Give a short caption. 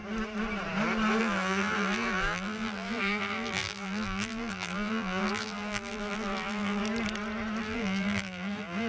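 A motocross bike's engine at high revs, heard close up from an on-board camera. Its pitch rises and falls constantly as the rider works the throttle, with a few sudden drops, over occasional knocks from the rough track.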